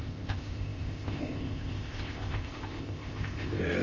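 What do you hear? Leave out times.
Chevy C-10 truck's engine running low and steady through its newly fitted mufflers, heard from inside the cab as the truck pulls away slowly. The exhaust is now quiet where it had been very loud.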